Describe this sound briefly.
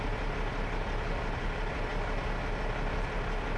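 Diesel engine of a Peterbilt heavy-duty rotator wrecker running steadily at a constant speed, loud and close. A couple of faint clicks come over it.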